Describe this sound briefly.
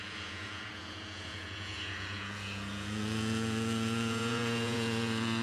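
Vintage two-stroke snowmobile engines racing past at high revs, a steady buzzing engine note.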